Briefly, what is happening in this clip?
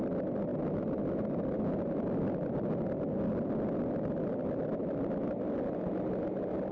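Motorcycle engine running steadily while riding, its drone shifting a little in pitch, mixed with wind and road noise.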